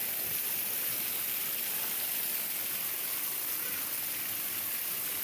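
Water from Muktinath's 108 water spouts pouring down in many streams and splashing below, making a steady rushing hiss.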